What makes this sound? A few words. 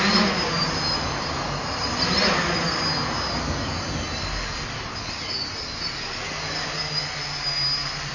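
quadcopter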